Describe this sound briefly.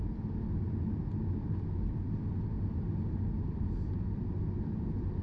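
Cabin noise of a Boeing 737-800 taxiing: a steady low rumble from its CFM56 engines at taxi power and its wheels on the taxiway.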